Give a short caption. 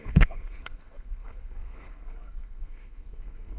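Rubbing and handling noise from a camera harnessed to a dog's back, with scattered sharp knocks.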